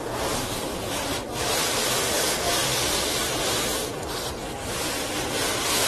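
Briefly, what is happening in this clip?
Fingertips rubbing and scratching across the ribs of corduroy trousers. The soft, scratchy fabric rubbing runs continuously, with a few brief pauses.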